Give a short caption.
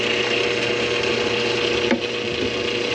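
Motorized drain-cleaning machine running steadily, its cable turning and rattling in a grease-clogged drain line, with a steady motor hum and a few sharp clicks.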